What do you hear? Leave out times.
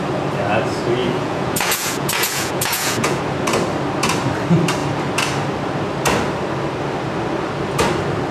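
Staple gun firing staples in quick runs of sharp snaps with short pauses between, fastening wire mesh to a wooden frame.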